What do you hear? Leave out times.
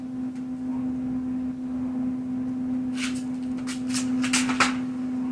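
Dog gnawing a knotted rawhide bone: scattered sharp clicks and crunches of teeth on the hide, coming in clusters, with a steady low electrical hum underneath.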